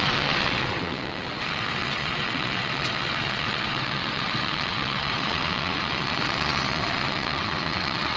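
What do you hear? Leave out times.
Farm tractors in a slow convoy driving past, their diesel engines running steadily together with tyre and traffic noise.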